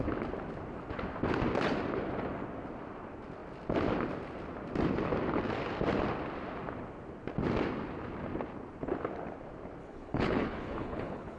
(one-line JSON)
{"title": "Bulharská street, Brno town, Czech Republic - New Years fireworks in Brno", "date": "2014-01-01 00:10:00", "description": "Binaural recording of a festive event on a street. Soundman OKM II Classic microphones.\nListen using decent headphones.", "latitude": "49.23", "longitude": "16.59", "altitude": "239", "timezone": "Europe/Prague"}